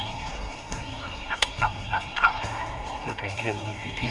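Wild turkeys calling: a scattering of short, clipped notes, thickest in the middle, with one sharp click about one and a half seconds in.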